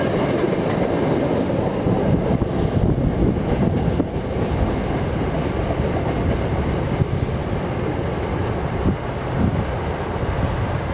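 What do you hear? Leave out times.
MBTA Commuter Rail passenger coaches rolling past close by, a steady rumble of wheels on rail with some clatter.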